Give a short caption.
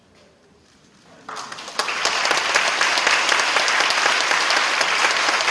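Congregation applauding in approval, a dense patter of many hands clapping.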